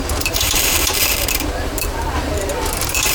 sea room, Novigrad, Croatia - moody tales
built in closet, open windows